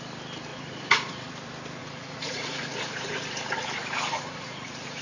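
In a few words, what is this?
rooster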